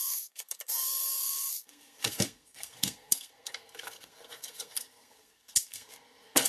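Small electric screwdriver whirring in two short runs as it backs out the rear-panel screws of a satellite set-top box, followed by light clicks and knocks of the screws and metal casing being handled, with one sharper knock near the end.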